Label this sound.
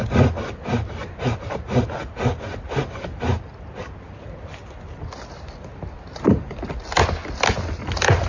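hand saw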